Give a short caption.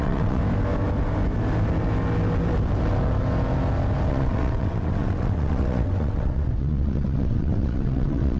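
In-cabin sound of a 1980 Porsche 911 SC's air-cooled flat-six under racing load, its revs climbing slowly.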